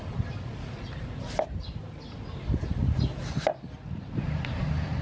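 Steel cleaver slicing a raw potato onto a thick round wooden chopping block: two sharp knocks of the blade on the wood about two seconds apart, then a few fainter taps near the end.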